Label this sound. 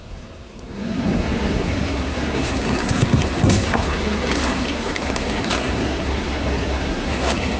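car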